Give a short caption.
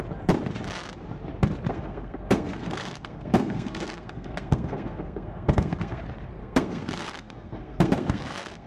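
Fire & Ice nine-shot 500 g firework cake firing.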